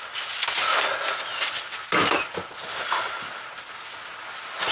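Hand-tool handling on a wooden workbench: a wooden folding rule clicking as it is folded up, with rustling, a sharp knock about two seconds in as something is set down on the bench, and a few more taps near the end.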